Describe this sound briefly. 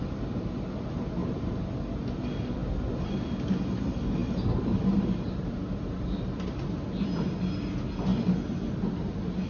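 Sydney suburban electric train.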